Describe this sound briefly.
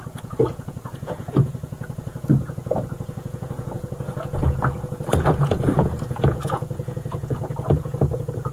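A small engine running steadily at a low, even drone, with occasional short knocks against the boat's hull as the handline is worked.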